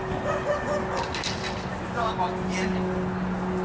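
A dog barking and yipping in short bursts, over a steady low hum.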